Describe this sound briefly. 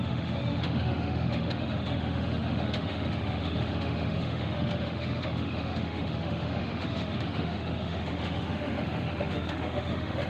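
Gill Preet 962 combine harvester running steadily while it cuts a mung bean crop: the engine's steady hum with the clatter of the header and threshing mechanism.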